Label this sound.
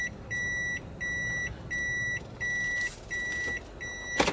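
car warning chime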